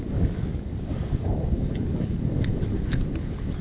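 Wind buffeting the microphone, a steady low rumble, with a few faint clicks in the second half.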